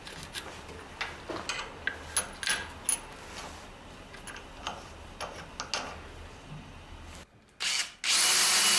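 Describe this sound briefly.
An electric drill bores hinge-pin holes through the wooden knuckles of a box-joint hinge, guided by a drilling jig.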